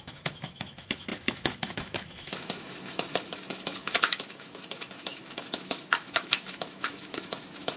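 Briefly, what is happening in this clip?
Spoon and fingers mashing crumbly steamed fishing bait in a plastic bowl: irregular quick clicks and taps of the spoon against the bowl, with scraping in between.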